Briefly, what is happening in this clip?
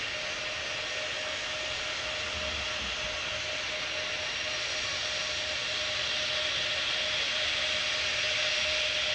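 Kawasaki P-1 maritime patrol aircraft taxiing, its four IHI F7-10 turbofan engines running with a steady whine and a rushing hiss.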